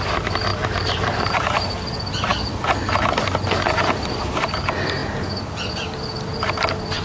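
Metal harness hardware clicking and rattling as the dog's draft harness is fastened to the cart's aluminium shafts, ending with one sharp loud click near the end. A faint steady high whine sits underneath.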